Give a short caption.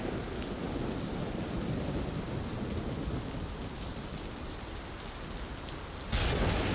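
Steady rain falling in a rainstorm.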